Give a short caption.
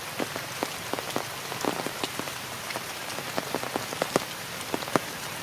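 Heavy rain falling steadily, with many separate drops striking close by as sharp taps.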